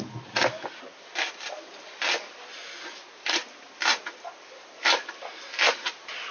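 Kitchen utensils scraping and clicking against dishes: about a dozen short, irregular scrapes, with a quicker run of clicks near the end.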